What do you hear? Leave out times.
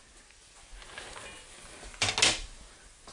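Onion being cut with a kitchen knife on a plastic chopping board: a few separate sharp knocks of the blade on the board, with faint crackling of onion and onion skin.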